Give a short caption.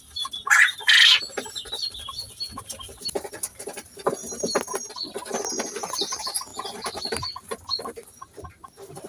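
Male Coturnix quail crowing.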